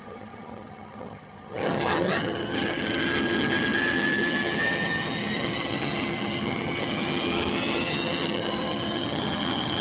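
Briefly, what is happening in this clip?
Haas TL2 CNC lathe running with coolant spraying.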